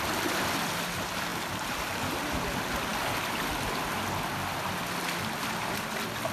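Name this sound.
waves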